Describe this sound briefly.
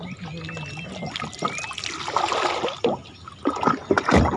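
Water swishing around a banana-trunk raft poled through floodwater.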